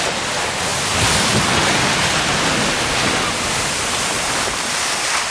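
Sea surf breaking and washing up a sandy beach, a steady rush of waves.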